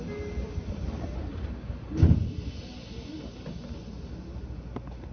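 Steady low rumble inside a Shin-Keisei train standing at a platform, with a hiss that stops about a second in. One heavy low thump comes about one and a half seconds in.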